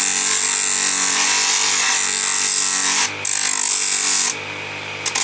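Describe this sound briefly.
Bench grinder's electric motor running steadily with a loud abrasive hiss as the wooden handle scales of a full-tang kukri are ground down to the blade's shape.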